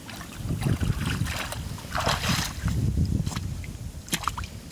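Rubber boots wading and sloshing through shallow creek water, an irregular run of splashing that starts about half a second in and eases off about a second before the end, with a few sharp clicks late on.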